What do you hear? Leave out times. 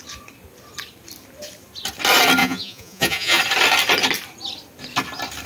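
Metal shovel blade scraping over hard, stony dirt ground in three strokes, the first and last short and sharp.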